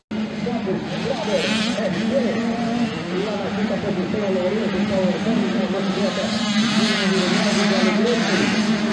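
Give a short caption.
Several 85cc two-stroke dirt bikes racing, their engines revving up and down constantly as the riders work the throttle through the corners and straights.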